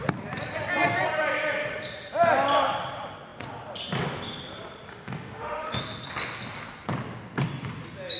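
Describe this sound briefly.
Basketball being dribbled on a hardwood gym floor, with sneakers squeaking and players' voices calling out, all echoing in the large hall.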